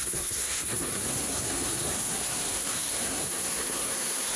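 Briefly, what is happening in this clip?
Homemade sandblaster, a cheap compressed-air gun drawing sand from a plastic bottle, blasting paint off a truck hood.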